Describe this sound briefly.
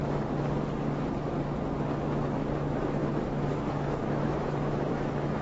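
Wind buffeting a camera microphone on the roof of a moving car, with road noise under it and a steady low hum.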